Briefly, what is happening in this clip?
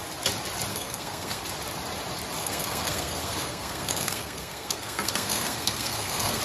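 Heavy rain pouring down in a dense, steady hiss, heard from indoors through window panes and swelling and easing in intensity.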